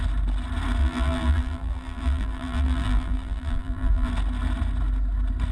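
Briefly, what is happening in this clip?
Mitsubishi Lancer Evolution IX rally car's turbocharged 2.0-litre four-cylinder engine running hard at stage speed, heard from inside the stripped cabin together with the din of tyres on loose gravel. It stays loud without a pause.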